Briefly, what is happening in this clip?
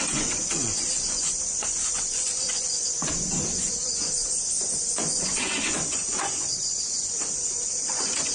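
Steady high-pitched chirring of insects throughout, with scattered knocks and clicks from hands working a pipe fitting into a plastic water drum.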